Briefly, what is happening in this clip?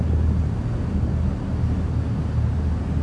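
Passenger boat's engine running with a steady low rumble, mixed with wind on the microphone and the rush of the churning wake.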